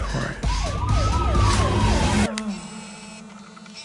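Film trailer soundtrack: a loud, dense passage with a rapidly wavering siren-like wail, cut off sharply about two and a half seconds in, leaving a quiet low held tone.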